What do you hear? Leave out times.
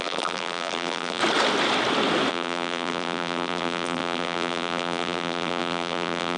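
Ocean surf washing onto a shore: a steady rush of water.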